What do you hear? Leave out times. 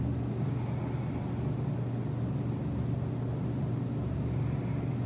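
Steady low mechanical hum with a soft hiss, unchanging throughout: the background drone of air-moving equipment such as running fans.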